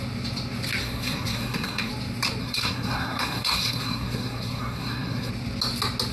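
Scattered light clicks and taps from handling egg roll wrappers and a small plastic bowl on a kitchen counter, over a steady low hum; a quick cluster of clicks comes near the end.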